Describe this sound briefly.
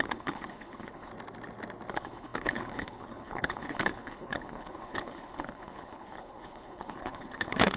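Road and engine noise of a moving car heard from inside the cabin, full of small rattles and knocks. One sharper knock.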